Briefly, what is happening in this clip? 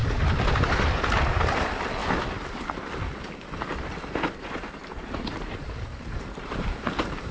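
Mountain bike riding a rough dirt-and-rock trail.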